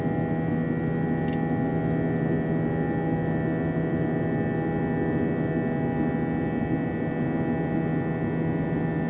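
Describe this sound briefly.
Airbus A320 jet engines heard inside the cabin during the climb after take-off: a steady, loud drone with a hum of several steady tones.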